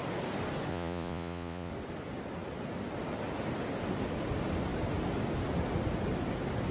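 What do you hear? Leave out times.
Ocean surf.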